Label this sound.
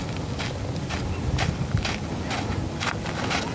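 footsteps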